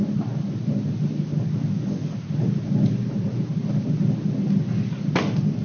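A low drum roll rumbling steadily for the hanging of the 'Hungarian rope trick', cut by one sharp crack about five seconds in.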